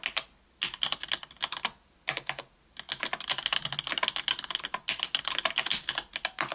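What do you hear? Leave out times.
Mechanical keyboard typing: an AL.BOK with stock SP-Star Nana 65 g linear switches on an aluminium plate, under GMK keycaps, the keys clacking in quick runs broken by several short pauses.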